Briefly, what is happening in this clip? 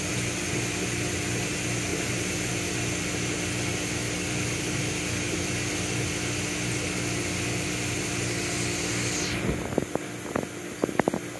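Steady electrical hum and hiss of aquarium equipment running, a low buzz with several fixed tones.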